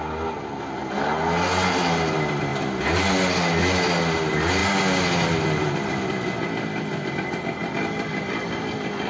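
Small two-stroke single-cylinder motorcycle engine of a TVS Suzuki Max 100 running and revved in several short blips, its pitch rising and falling each time, with a last rev near the end.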